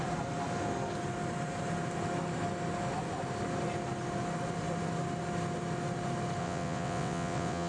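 Steady jet cabin noise inside a Boeing 717-200: an even rush with a constant hum-like tone from its rear-mounted Rolls-Royce BR715 turbofans and air systems, neither rising nor falling.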